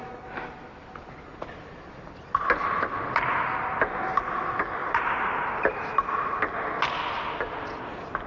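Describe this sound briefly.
Table tennis rally.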